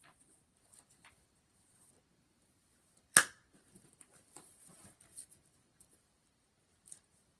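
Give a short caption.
Light rustling and taps of paper and dividers being handled in a ring binder.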